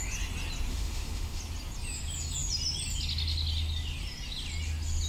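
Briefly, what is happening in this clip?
Several songbirds singing and calling in woodland, many short overlapping chirps and whistled phrases throughout, over a steady low rumble.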